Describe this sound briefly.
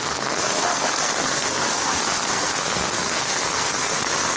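Steady rain falling on a road and vegetation, a continuous hiss that grows louder.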